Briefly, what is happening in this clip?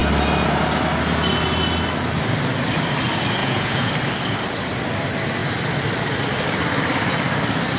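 Steady street traffic of motorcycles and auto-rickshaws passing on a busy roundabout, with several short horn toots.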